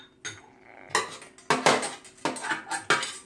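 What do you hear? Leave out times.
Metal chopsticks and a spoon clinking against a stainless steel bowl and metal tray while eating: scattered single clinks.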